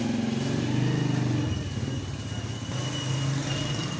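A motor engine running steadily, its low hum shifting slightly in pitch, with a thin high whine joining in partway through.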